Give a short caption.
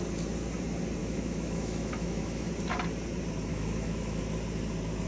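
JCB 3DX backhoe loader's diesel engine running steadily under load while the backhoe arm digs, with a few short clicks and cracks as the bucket works through soil and roots.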